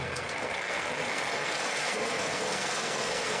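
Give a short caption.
Handheld corded electric saw cutting a .100-inch aluminum sheet.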